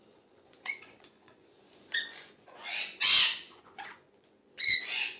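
Young conures squawking: a series of short, rasping calls that begin about half a second in, with the loudest about three seconds in.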